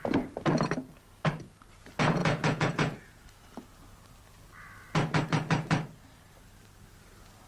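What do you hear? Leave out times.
A fist knocking on a wooden door: a couple of single knocks.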